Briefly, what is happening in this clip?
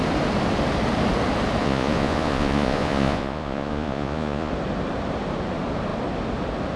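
Steady rush of river water pouring over a low weir, with wind rumbling on the microphone.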